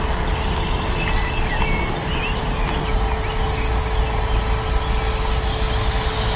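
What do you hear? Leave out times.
Radio-controlled model airplane's propeller and motor buzzing as it flies low passes, swelling a few times as it comes close. Heavy wind rumble on the microphone throughout.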